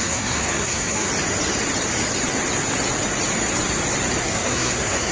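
Outdoor ambience of insects, likely crickets, chirring as a steady high-pitched band over an even background hiss.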